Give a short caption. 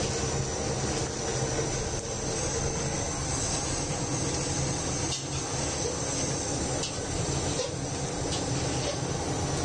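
Steady, loud rushing noise of a large commercial gas burner on full flame under a big pot of boiling rice water, with a few faint clinks and splashes from a wire-mesh strainer lifting the par-boiled rice.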